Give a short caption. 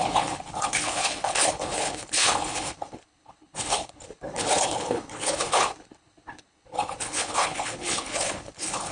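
Irregular clinks, knocks and clatter of hard objects being handled and set down, with short pauses.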